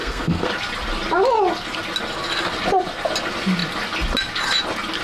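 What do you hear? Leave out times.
Water running steadily from a tap, with a few clinks and knocks of dishes or pots.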